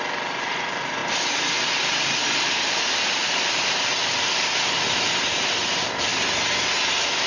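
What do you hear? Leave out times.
Gravity-feed compressed-air spray gun hissing steadily as it sprays clear coat onto a motorcycle wheel. The hiss thins briefly several times between passes.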